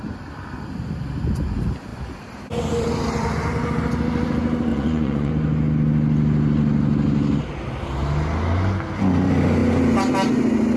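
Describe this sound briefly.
Semi trucks' diesel engines using their compression-release engine brakes (Jake brakes) as they slow. The engine braking is loud, with several trucks heard in turn and abrupt switches from one to the next.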